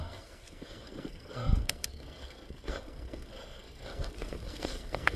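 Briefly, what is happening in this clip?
Mountain bike ridden down a dirt and leaf-covered forest singletrack: tyres rolling with a steady rumble, the chain and frame rattling, and frequent sharp knocks as it hits roots and rocks.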